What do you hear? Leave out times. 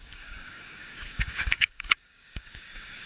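Steady rush of a shallow stream cascading over rocks below a waterfall, heard as an even hiss through a waterproof camera housing.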